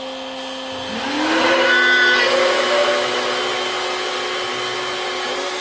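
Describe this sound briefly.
A Shapeoko CNC router's spindle runs at low speed with a 6 mm drill bit, drilling holes in an aluminium plate.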